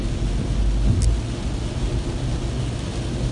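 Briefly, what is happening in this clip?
A car driving in rain: a steady low rumble of engine and road with an even hiss of rain and wet tyres.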